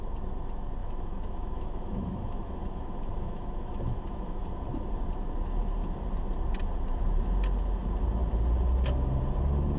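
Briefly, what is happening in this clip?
Car driving noise heard from inside the cabin.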